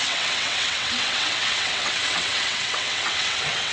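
Steady hiss of background noise throughout, with a few faint clicks as small valve parts are fitted and a screwdriver starts a screw.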